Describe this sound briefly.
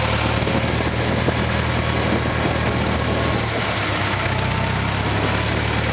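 International 474 tractor engine running steadily under way.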